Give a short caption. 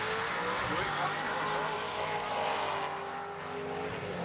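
Two Camaro drag cars run their engines in low, uneven rumbles at the starting line.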